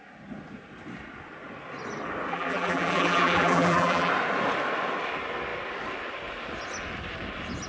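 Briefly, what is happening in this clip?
A gravity kart with no engine rolls past on the asphalt.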